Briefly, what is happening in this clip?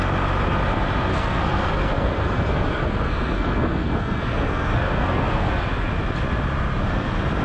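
Honda ADV150 scooter under way: its single-cylinder engine runs steadily, with wind noise rushing over the microphone.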